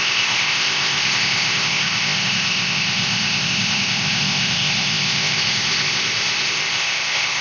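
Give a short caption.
Machine polisher running steadily on car paint while polishing a test spot.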